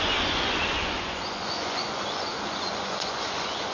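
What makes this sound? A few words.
knife sheath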